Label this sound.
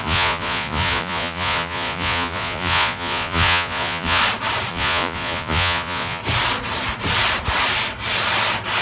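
sanding block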